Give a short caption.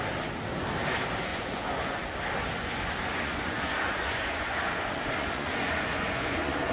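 Boeing 737-800 jet airliner's CFM56-7B turbofan engines running as it touches down and rolls out along the runway.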